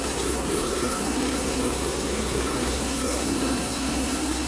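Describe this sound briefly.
Norwood LumberPro HD36 portable band sawmill running steadily, its engine held at speed while the band blade cuts through a pine cant.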